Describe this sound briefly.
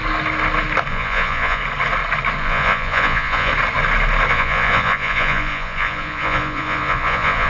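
Steady, loud rush of wind on a deck-mounted GoPro's microphone, mixed with water hissing and splashing along the hull of a Laser sailing dinghy as it sails fast and throws spray off the bow.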